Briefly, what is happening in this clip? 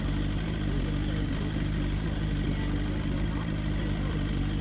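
Small outboard motor running steadily at low trolling speed behind the boat, a constant low hum with a wash of water and wind noise.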